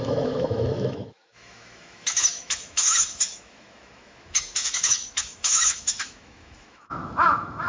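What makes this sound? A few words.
animals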